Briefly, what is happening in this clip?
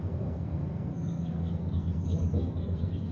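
A steady low hum like a distant motor running.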